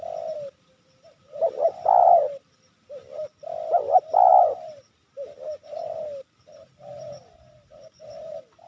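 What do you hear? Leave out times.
Spotted doves cooing over and over in short phrases: the territorial challenge coo of a wild male drawn in by decoys.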